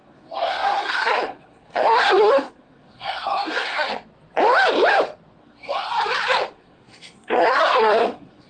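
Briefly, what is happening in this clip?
Small plastic zipper on a nylon windbreaker being zipped up and down over and over, about a dozen rasping strokes at an even pace. Sharper, shorter strokes alternate with softer, longer ones.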